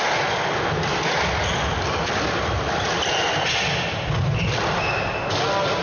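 Squash rally: several sharp strikes of the ball off rackets and walls, with a few short, high shoe squeaks on the court floor, over a steady murmur of the hall.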